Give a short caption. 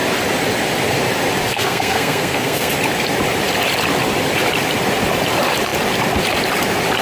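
A shallow rocky stream flowing steadily, with scattered small splashes from wading through it and handling a cast net.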